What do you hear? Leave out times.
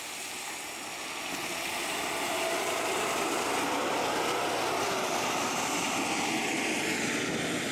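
An IVECO Irisbus Citelis Line city bus with a six-cylinder diesel approaches on a wet road, its engine and tyre hiss swelling.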